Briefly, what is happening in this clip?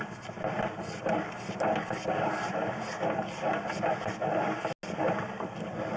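Sewer inspection camera's push cable being pulled back out of the drain line and onto its reel: an irregular, continuous clatter of clicks and rattles.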